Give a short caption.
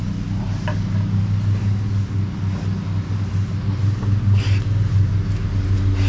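A steady low mechanical hum at an even pitch, with a few brief sharp sounds over it.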